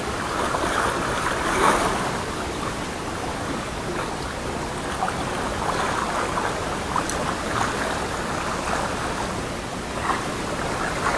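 Small waves lapping and sloshing against the rocks at the water's edge: a steady gentle wash, with a few slightly louder splashes about two seconds in and near the end.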